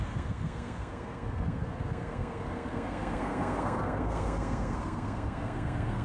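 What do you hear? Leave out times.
French fire-brigade two-tone siren ("pin-pon") on departing rescue vehicles.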